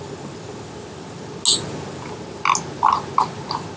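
Computer mouse: one sharp click about one and a half seconds in, then a run of softer clicks at about three a second as the page is scrolled.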